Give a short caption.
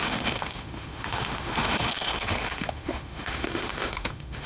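Granola bag crinkling and rustling in the hands as granola is shaken out into a bowl.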